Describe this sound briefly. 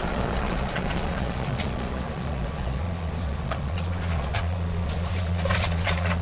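A 1990 Fleetwood Flair Class A motorhome cruising steadily, heard from inside the cab: a steady low engine and road drone, with a few faint clicks.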